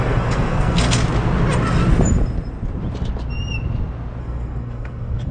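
Steady low rumble and hiss of a covered truck loading dock, changing to a quieter, thinner background about two seconds in as the recording moves outdoors. A few faint short high chirps and scattered clicks sound over it.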